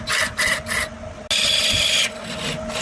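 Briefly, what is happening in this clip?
Lathe turning tool cutting into a spinning wood blank.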